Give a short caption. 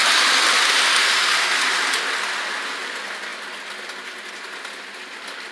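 HO-scale model train running on the layout's track, its small electric motor and wheels making a steady running noise.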